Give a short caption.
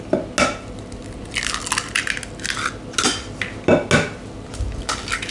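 Hands and a spoon working in a glass mixing bowl as cooked potato pulp is scooped onto flour and eggs are cracked in for gnocchi dough: scattered soft scrapes, taps and crunches.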